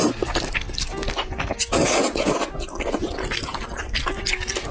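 Close-miked eating: a mouthful of spicy noodles slurped and chewed, with wet clicking mouth sounds. There is a denser slurping noise about two seconds in.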